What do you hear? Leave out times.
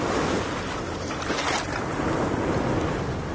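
Small waves washing onto a sandy beach.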